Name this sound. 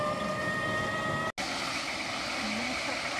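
insects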